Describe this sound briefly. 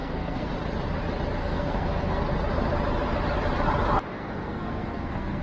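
Outdoor city ambience.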